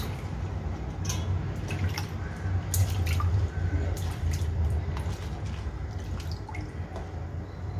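Water splashing and dripping as hands rub and rinse pieces of crab in a steel bowl of water, washing the mud off, with small irregular splashes throughout. A steady low hum runs underneath.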